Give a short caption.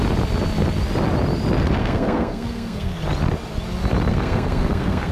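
The 3DR Iris+ quadcopter's electric motors and propellers give a steady whine over a rush of air noise.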